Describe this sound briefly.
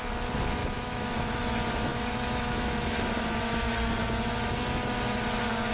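DJI Phantom quadcopter's electric motors and propellers whining steadily in a hover, picked up by the GoPro on the drone itself, with propeller wash and wind rushing on the microphone. The pitch holds steady.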